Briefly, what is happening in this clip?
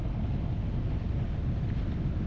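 Fishing boat's engine running steadily, heard from on board.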